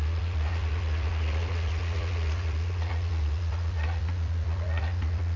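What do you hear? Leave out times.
A loud, steady low hum, with a few faint clicks and clatters over it.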